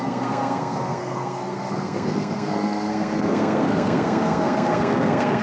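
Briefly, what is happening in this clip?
Cars lapping a race circuit at speed: engines rev up through the gears and drop back at each gear change, rising and falling as one car after another passes.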